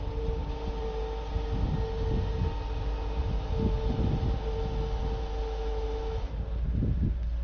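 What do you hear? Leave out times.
Blustery wind buffeting the microphone, with scattered knocks and thumps from handling the gyrocopter as a passenger climbs into the front seat.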